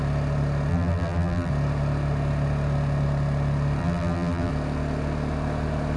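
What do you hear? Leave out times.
K-Lion Commander 200 ATV engine running at a steady cruising speed.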